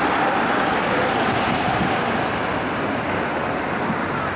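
Steady outdoor background noise with no distinct events, in the manner of distant road traffic.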